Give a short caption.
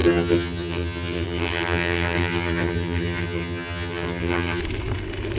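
Bicycle tyres rolling along a road with a steady hum.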